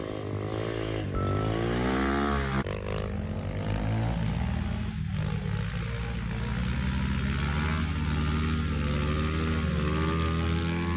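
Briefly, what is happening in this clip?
Honda Grom's 125cc single-cylinder engine revving up and down repeatedly as it is ridden through stunts.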